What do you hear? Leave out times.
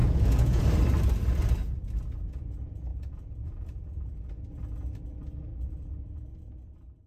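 Ram ProMaster camper van driving on an unpaved road.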